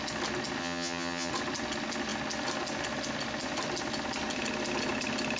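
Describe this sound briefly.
Small metal lathe running with its four-jaw chuck spinning.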